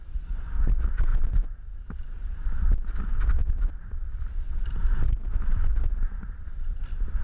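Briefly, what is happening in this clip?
BMX bike ridden fast over dirt jumps, heard through a GoPro's microphone: heavy wind buffeting with a steady hiss, and frequent knocks and rattles from the bike and tyres hitting the dirt on takeoffs and landings.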